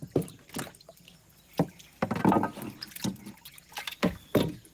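Fishing net being pulled out of river water: a quick, irregular run of splashes and drips, with a few sharp knocks.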